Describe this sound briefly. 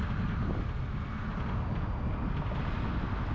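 A car driving along a road: a steady low rumble of engine and tyres, with wind buffeting the microphone.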